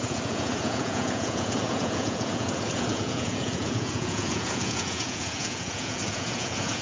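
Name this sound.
harvester engine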